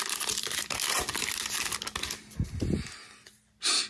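Foil wrapper of a trading card pack being torn open and crinkled, a dense run of crackles for about two and a half seconds. A soft thump follows, then a short rustle near the end.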